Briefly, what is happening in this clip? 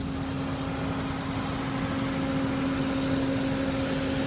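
Automatic car wash's spot-free rinse spraying water over the car, heard from inside the cabin.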